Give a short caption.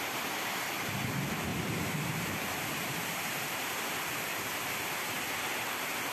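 Heavy rain pouring steadily onto rooftops, a dense, even hiss.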